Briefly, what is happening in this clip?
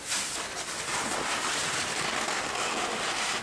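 Blue paper shop towel crinkling and rubbing as it wipes out the countershaft seal bore in the engine case after the old seal has come out: a soft, continuous rustle with small crackles.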